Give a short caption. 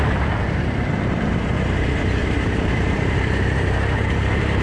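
Go-kart engine running loud and steady under way, heard from a helmet camera.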